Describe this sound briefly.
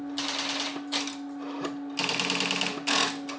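Rotary-dial telephone being dialled: a steady low dial tone from the lifted handset, broken several times by short runs of rapid clicking as the dial spins back after each digit.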